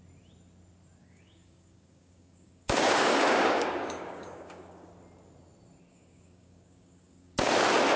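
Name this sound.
pistol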